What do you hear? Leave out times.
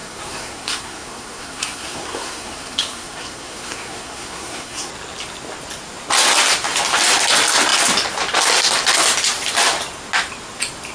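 Close-miked eating sounds: faint scattered mouth clicks and chewing.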